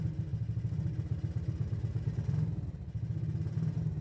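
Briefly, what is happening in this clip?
Honda ATC200S's small single-cylinder four-stroke engine running on its first start after a new intake manifold and spark plug.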